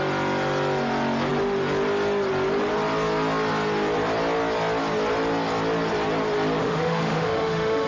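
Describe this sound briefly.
LSX V8 engine in a Toyota AE86 held at high revs through a burnout, its rear tyres spinning on the asphalt.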